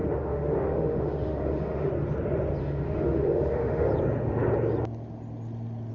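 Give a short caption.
Steady low engine rumble of an aircraft passing over.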